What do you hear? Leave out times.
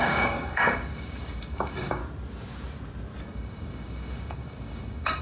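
Dishes being handled.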